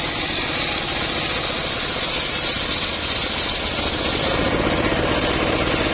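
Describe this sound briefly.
Homemade engine-driven circular saw bench ripping old mahogany.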